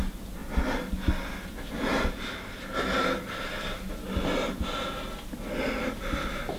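A frightened man breathing fast and heavily, in and out in quick repeated gasps, with a few soft low thumps.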